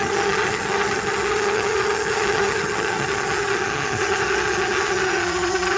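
FPV multirotor drone's motors and propellers whining steadily, heard from the camera on board. The pitch dips briefly about five seconds in, then comes back up.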